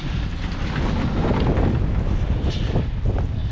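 Wind buffeting the microphone on a moving chairlift: a steady low rumble.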